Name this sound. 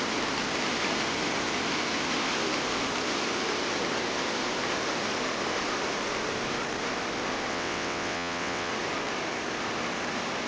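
waterfall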